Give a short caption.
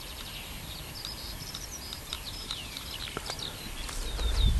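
Small birds chirping and whistling in quick short phrases, several calls overlapping.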